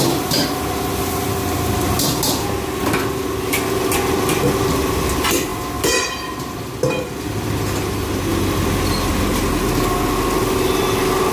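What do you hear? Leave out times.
Metal ladle clattering against a wok as rice is stir-fried over a gas burner, with sizzling underneath.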